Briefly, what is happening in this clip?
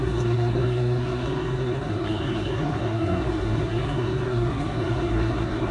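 Aquarium air pump humming steadily, with air bubbling up through the water of a goldfish bowl.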